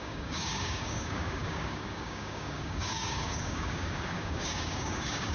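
Short hissing bursts of air over a low, steady machine hum. Two strong hisses come about two and a half seconds apart, then three shorter, weaker ones in quick succession near the end.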